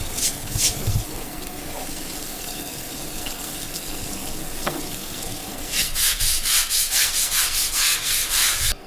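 Stiff plastic scrub brush scrubbing a wet plastic cutting board, steady scratching that turns into quick back-and-forth strokes, about four a second, near the end before stopping suddenly.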